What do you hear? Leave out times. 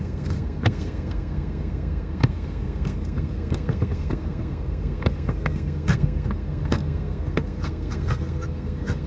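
Snap-off utility knife cutting through a paper template and the dashboard's outer skin, giving irregular small clicks and scrapes as the blade works along the outline, over a steady low hum.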